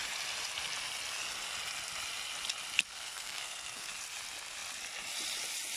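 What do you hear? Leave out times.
A frying pan of onions and green peppers over a wood fire, with chopped tomatoes going in.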